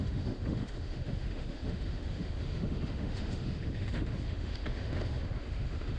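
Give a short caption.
Wind rumbling on the camera microphone while a cross-country mountain bike rolls fast down a dirt singletrack, its tyres rumbling over the trail, with scattered clicks and rattles from the bike.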